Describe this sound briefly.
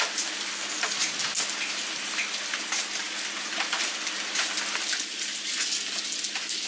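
Steady rain falling on wet ground, with scattered sharp ticks of drops or drips.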